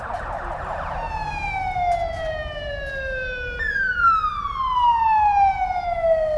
budapest, ferenc körut, police siren
noon at the main ring street of pecs, a police car with siren passing by
international cityscapes and social ambiences